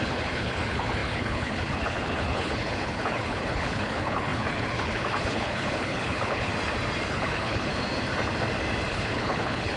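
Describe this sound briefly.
Norfolk Southern double-stack intermodal freight train passing, with the steady noise of its wheels on the rails.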